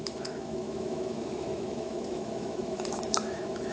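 A few faint clicks and handling noises as a button on a handheld Power-Z KM003C USB-C tester is pressed to step back through its menu. A steady low hum runs underneath.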